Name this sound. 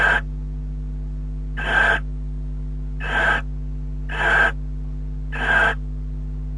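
barn owl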